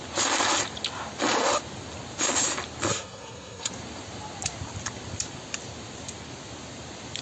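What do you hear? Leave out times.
Rice noodles being slurped off chopsticks in short bursts.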